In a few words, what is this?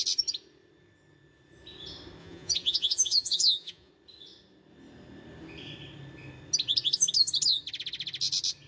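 goldfinch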